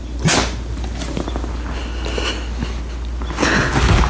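A dog gives one short, loud huff about half a second in. Faint shuffling follows, getting louder near the end.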